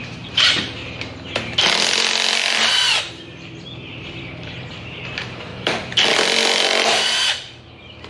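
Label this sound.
impact wrench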